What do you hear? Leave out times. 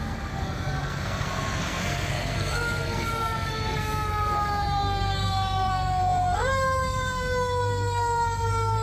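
Fire engine siren on an emergency response.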